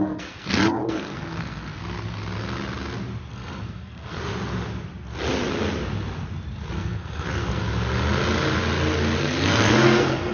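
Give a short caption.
Monster truck engine revving hard in repeated bursts, its pitch rising and falling.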